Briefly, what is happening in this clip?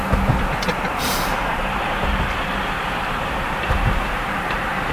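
Road and engine noise heard inside a moving car: a steady hum and tyre rush.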